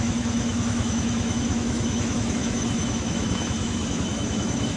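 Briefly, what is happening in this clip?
A steady engine hum with one low, unchanging drone, holding an even level throughout.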